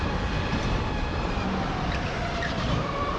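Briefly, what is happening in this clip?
Electric go-kart's motor whining under a steady rush of wind and tyre noise.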